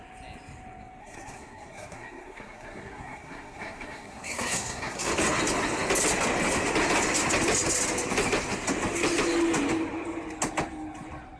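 An Enoden electric train passing close by, its wheels clattering and clicking over the rail joints. It comes in suddenly about four seconds in, stays loud for about six seconds, and fades away near the end.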